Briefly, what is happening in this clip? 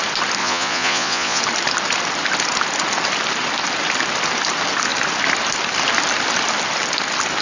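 Tap water spraying from a swivel faucet aerator's spray head into a stainless steel sink, a steady splashing hiss on the metal and around glass jars.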